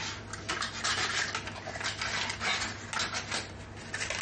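Paper muffin cases rustling and crinkling in quick, irregular crackles as they are peeled one by one off a stack and set into a muffin tray.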